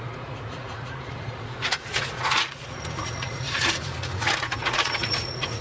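Crackling, rustling noises close to the microphone in two spells, about two seconds in and again from about four seconds, over a steady low hum at a cash machine. Faint high beeps from the machine sound twice while the PIN is keyed in.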